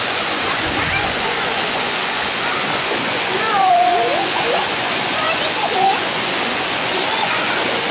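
Steady rushing of a waterfall pouring down a rock face, with voices of people calling out and chattering over it.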